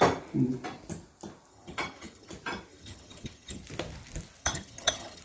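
A metal spoon mashing and stirring avocado in a ceramic bowl, with irregular clicks and scrapes of metal against the bowl and soft wet squishing.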